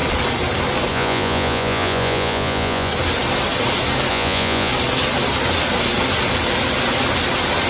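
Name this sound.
deep fryer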